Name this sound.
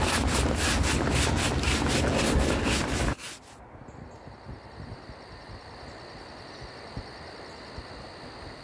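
wood fire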